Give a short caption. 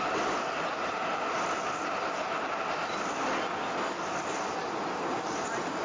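Moscow Metro Ezh-series subway train running at speed, heard from inside a car.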